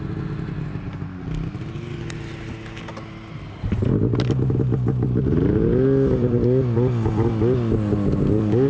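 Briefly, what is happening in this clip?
Two-stroke mountain snowmobile engine heard from the rider's seat.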